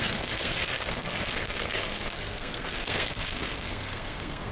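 Irregular crinkling and small clicks of a container or packet being opened and handled by hand.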